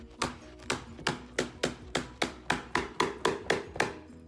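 Corded electric staple gun firing staples through carpet into a wooden stair, a quick run of about a dozen sharp shots, roughly three a second, that stops a little after three and a half seconds in.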